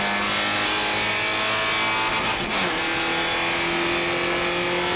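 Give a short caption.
Porsche 944 Spec race car's four-cylinder engine heard from inside the cockpit, pulling hard under full throttle with the pitch climbing slowly.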